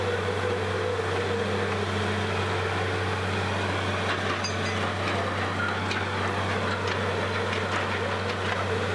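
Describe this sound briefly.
Borewell drilling rig running steadily: a continuous loud machine drone with a deep, even hum and steady higher tones over it.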